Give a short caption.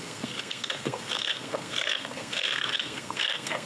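Carving knife paring wet, green sycamore in short slicing strokes, each a crisp crunch as a shaving comes away.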